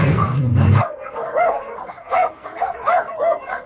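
A dog whining, about six short rising-and-falling cries over three seconds, after a low rumble in the first second.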